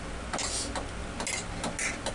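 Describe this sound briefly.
Spoon and fork clicking and tapping against plates at an uneven pace as people eat, with some soft low bumps and a faint steady hum underneath.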